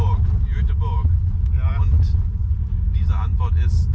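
Steady low rumble of a car driving, heard from inside the cabin, with short bursts of voices and laughter over it.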